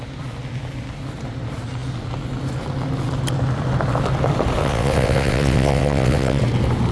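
Pickup truck driving slowly past on a gravel track: a steady low engine hum with tyres crackling over the gravel, growing louder through the middle and easing off near the end as it moves away.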